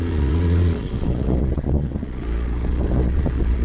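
Motorcycle engine running while riding a rough dirt track, its note rising slightly in the first second. From about a second in, choppy, gusty noise from wind on the microphone partly covers the engine.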